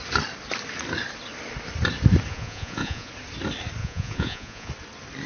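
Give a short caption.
Pregnant sow giving short, soft grunts at irregular intervals while she roots at the ground, with scattered small clicks and rustles.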